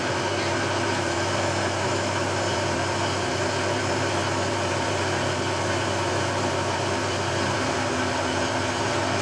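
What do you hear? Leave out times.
Milling machine's indexable-insert face mill taking a facing cut across a metal block.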